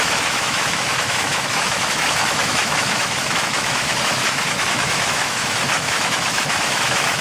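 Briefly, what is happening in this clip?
Nitromethane-fuelled dragster engine running steadily at idle, loud and unbroken, as a fast even train of firing pulses.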